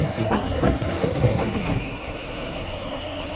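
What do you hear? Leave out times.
Miele Supertronic W5000 front-loading washing machine in a boil wash: the drum turns and wet laundry and water slosh and thud inside it.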